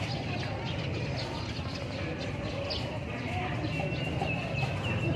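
Sparrows chirping: many short, scattered chirps, then a quick run of evenly pitched chirps from about two-thirds of the way in. A low steady hum lies underneath.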